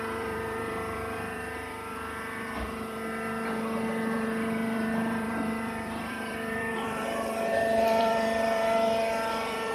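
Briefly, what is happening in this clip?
Hydraulic rice husk baler's power unit running with a steady mechanical hum.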